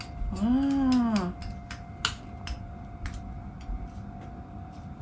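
Scattered plastic clicks and clacks from a selfie-stick phone holder being handled and its parts worked, with a short hummed "hmm" rising and falling in pitch about half a second in.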